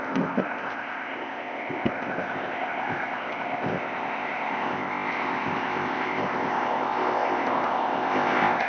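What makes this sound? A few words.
jet airliner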